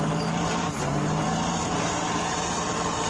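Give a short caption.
A heavy vehicle's engine running.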